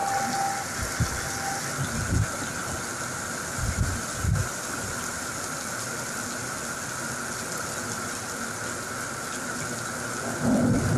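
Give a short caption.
Heavy cloudburst rain pouring steadily onto paving as a constant hiss. A few short, low thumps break through it.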